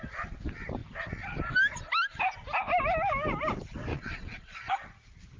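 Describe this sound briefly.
Small dog whining and yipping.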